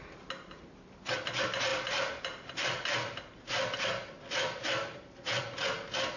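Lemon rubbed against a stainless steel box grater, zesting off only the yellow peel. It makes a run of rasping strokes, about two a second, starting a little over a second in.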